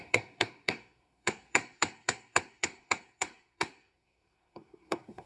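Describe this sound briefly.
A tool striking metal: a few scattered sharp clicks.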